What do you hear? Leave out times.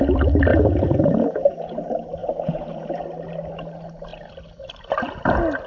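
Underwater water sound picked up by a camera in a waterproof housing, muffled sloshing and gurgling.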